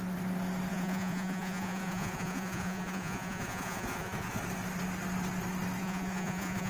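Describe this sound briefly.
Rice combine harvester's diesel engine and threshing machinery running steadily under load.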